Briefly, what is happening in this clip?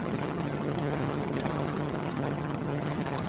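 Strong cyclone wind buffeting the microphone: a loud, steady rush of wind noise that never lets up.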